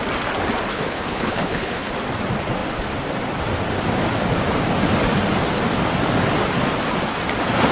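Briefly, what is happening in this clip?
Ocean surf.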